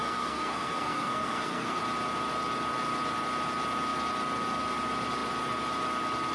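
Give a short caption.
Vertical milling machine cutting a thin plastic block.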